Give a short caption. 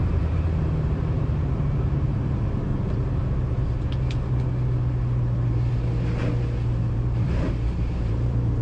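Toyota Veloz 1.5 manual's four-cylinder engine running steadily under way, heard inside the cabin together with tyre noise on a wet road.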